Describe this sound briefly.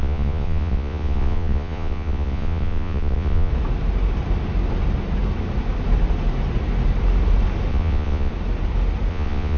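Jeep driving on a gravel dirt road, picked up by a camera mounted on the hood: a steady, loud low rumble of engine and tyres, with wind on the microphone.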